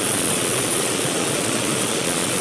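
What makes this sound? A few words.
rain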